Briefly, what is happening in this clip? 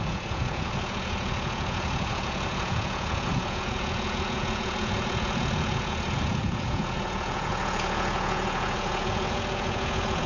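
Massey Ferguson 3650 tractor's diesel engine running steadily as the tractor drives across a meadow.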